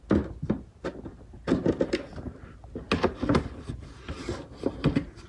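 Irregular light clicks and knocks of handling close to the microphone, a few sharp taps scattered among softer rustles.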